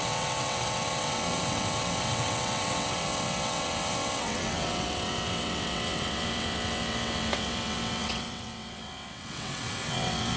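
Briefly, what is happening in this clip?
Motorised pesticide sprayer pump running steadily.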